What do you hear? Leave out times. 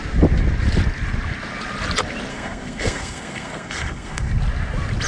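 Wind buffeting the microphone in uneven gusts, a low rumble that swells and fades, with scattered sharp clicks from spinning fishing reels being worked.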